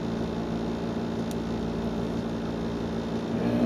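Steady electric fan hum, several low tones held level over a soft whoosh, with one faint click about one and a half seconds in.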